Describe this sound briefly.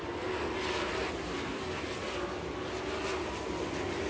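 A pack of winged dirt-track sprint cars racing around the oval, their V8 engines running hard together in a continuous drone whose pitch wavers as the cars go through the turns and pass by.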